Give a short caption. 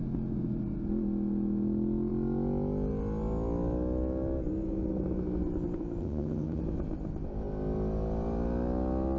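2016 Yamaha R1's crossplane inline-four running through Graves carbon slip-on exhausts under way.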